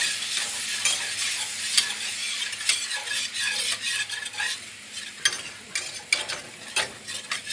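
Wire whisk stirring flour into sizzling hot fat in a stainless steel skillet, making a roux: the whisk clicks and scrapes against the pan often over a steady frying hiss.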